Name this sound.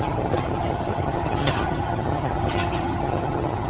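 mini excavator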